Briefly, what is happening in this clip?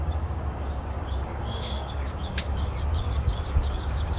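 Outdoor background with a steady low rumble.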